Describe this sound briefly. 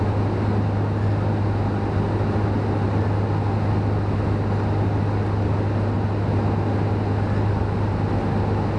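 Cessna 172's engine and propeller droning steadily during final approach.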